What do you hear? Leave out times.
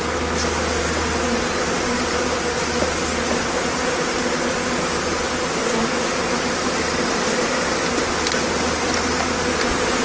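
A mass of honeybees buzzing around an open hive box during a package install: one even, unbroken hum.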